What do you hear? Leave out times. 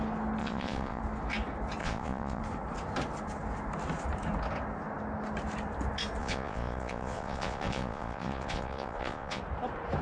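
Scattered light knocks and clicks.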